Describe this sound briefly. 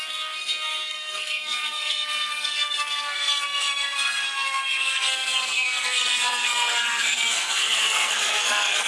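Turbocharged Proton Perdana running on a chassis dyno, heard as a high whine with several overtones.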